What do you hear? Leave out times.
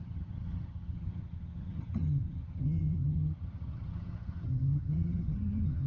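Diesel semi truck engine idling with a steady low rumble.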